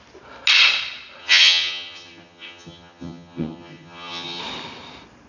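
Two sharp smacks of contact about a second apart as two martial-arts partners engage in a stick disarm drill, followed by a few soft thuds and shuffling of feet and bodies on the mat.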